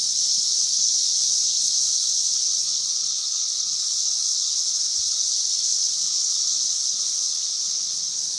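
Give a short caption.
Chorus of Brood V 17-year periodical cicadas (Magicicada): many insects calling at once in a steady, high-pitched, unbroken drone.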